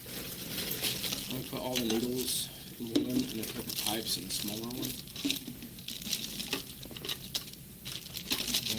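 Plastic bags crinkling and syringes and small objects clicking as they are handled on a desk, with short stretches of low mumbled voices in between.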